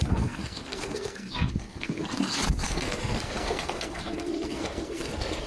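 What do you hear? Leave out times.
A loft full of white domestic pigeons cooing continuously, with wings now and then flapping and one sharp knock late on.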